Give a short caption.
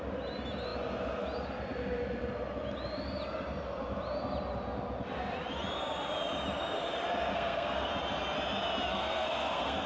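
Football stadium crowd noise from a match broadcast.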